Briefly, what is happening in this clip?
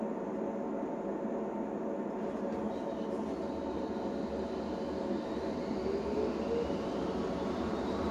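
Frankfurt Pt-type tram heard from inside the passenger compartment, with its running noise steady throughout.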